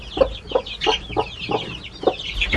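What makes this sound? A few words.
chickens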